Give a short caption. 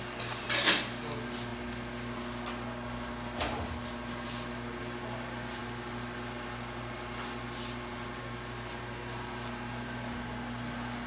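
Butchers' knives clinking and knocking now and then as a beef carcass is cut on a cutting block, over a steady electric hum.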